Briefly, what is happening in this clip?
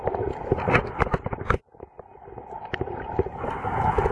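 Muffled underwater noise picked up through a camera's waterproof housing: a steady rush of moving water with many small clicks and knocks. It cuts out briefly a few times.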